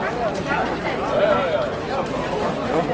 Wochenmarkt in Salzburg, jeden Donnerstag. Weekly market in Salzburg, every Thursday
8 July 2021, 09:56